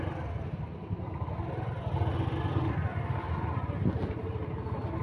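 Scooter and motorcycle engines running in a low, uneven rumble, with voices in the background and a brief knock about four seconds in.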